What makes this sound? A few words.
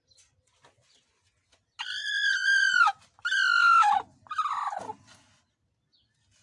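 chicken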